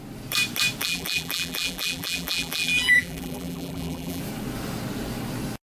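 An Implantest implant-stability meter's probe tapping a fixture mount on a dental implant to take a stability reading. About ten quick taps come at roughly four a second, with a thin steady tone under them, followed by a short beep.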